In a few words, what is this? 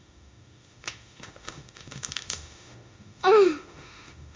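slime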